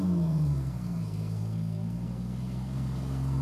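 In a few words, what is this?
car engine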